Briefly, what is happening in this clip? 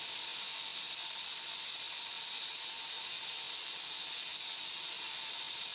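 Sawmill band saw running and cutting lengthwise through a mahogany board: a loud, steady machine whine with a high hiss over it, unchanging throughout.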